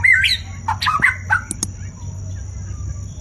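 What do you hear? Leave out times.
White-rumped shama singing: two long bouts of rapid, varied whistles and sharp notes, separated by a quieter stretch broken only by a few short high notes.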